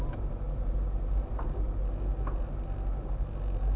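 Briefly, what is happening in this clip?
Car cabin noise as heard from behind the windscreen.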